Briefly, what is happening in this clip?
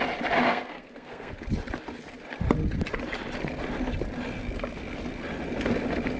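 Mountain bike riding over a dirt singletrack: continuous tyre and trail noise with frequent knocks and rattles over bumps.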